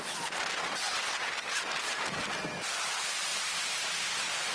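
Rain and wind hissing on the camera's microphone while riding through a rainstorm. Irregular ticks and pops run through the first few seconds, then the hiss steadies.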